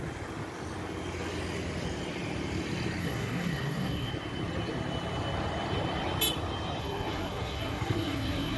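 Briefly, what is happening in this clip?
Jet engines of an Airbus A320neo on final approach: a steady rumble with a faint high whine, growing slowly louder as the aircraft nears.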